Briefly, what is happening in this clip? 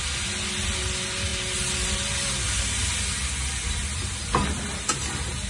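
Crabs stir-frying in a steel wok: a metal spatula scrapes and clacks against the pan over a steady sizzle.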